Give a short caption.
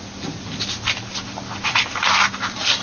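Crinkling and rustling of a crumpled paper banknote being pulled out and unfolded by hand.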